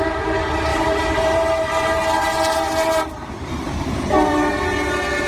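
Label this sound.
train horn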